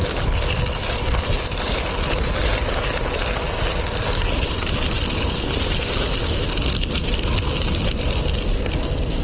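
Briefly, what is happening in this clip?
Steady wind rush buffeting the microphone during a bicycle ride, mixed with the continuous rolling noise of the bike's tyres.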